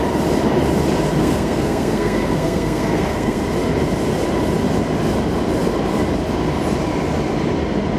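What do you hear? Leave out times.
Stockholm Metro C14 train heard from inside the carriage, accelerating away from a station.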